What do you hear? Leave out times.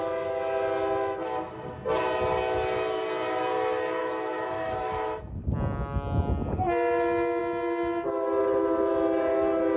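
Train horns sounding one after another in short spliced clips, each a held multi-note chord that cuts off abruptly. A couple of deeper horns come in among them.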